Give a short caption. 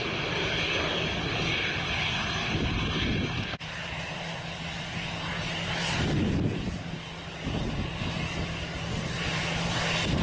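Airbus A319-100's twin jet engines running at low taxi power: a steady whine over a low rumble.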